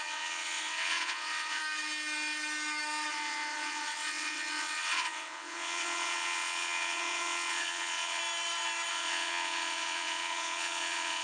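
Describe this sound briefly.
Electric motor of a homemade table-mounted grinding rig running at high speed with a steady whine, while small flat metal pieces are pressed against the grinding bit to smooth them.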